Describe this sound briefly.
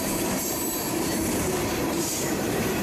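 Freight cars of a long mixed freight train, boxcars and tank cars, rolling past: a steady rumble and clatter of steel wheels on rail.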